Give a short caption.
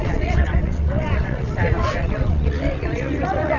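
Voices of players and spectators calling out and chattering across a softball field, not close to the microphone, over a low wind rumble on the microphone.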